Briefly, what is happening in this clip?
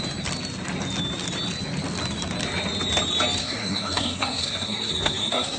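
Peanut candy factory machines running: a steady mechanical clatter with scattered sharp clicks and a high, slightly wavering tone.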